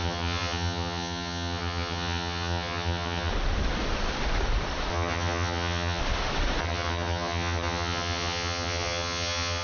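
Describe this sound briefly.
Heavy wind buffeting the microphone over breaking waves and churning surf in rough seas.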